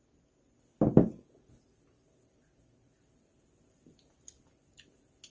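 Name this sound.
mouth sounds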